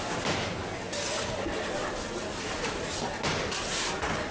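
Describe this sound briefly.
Busy pizzeria kitchen: a steady din of background voices and work noise.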